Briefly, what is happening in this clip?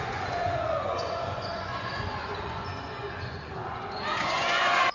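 Basketball game in a gym: a ball bouncing on the hardwood under a steady mix of voices.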